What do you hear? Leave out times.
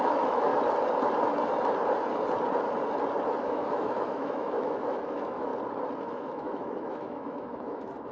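Paint-pouring turntable spun by hand with a freshly poured acrylic tile on it: faint handling knocks.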